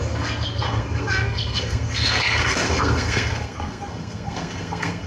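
Zebra dove (perkutut) and other cage birds: chirping calls in the first half and a brief louder flutter about two seconds in, then a run of short, evenly repeated low coo notes.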